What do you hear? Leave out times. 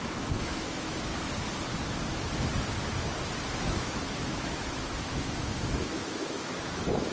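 ÖBB Cityjet class 4746 (Siemens Desiro ML) electric train pulling away.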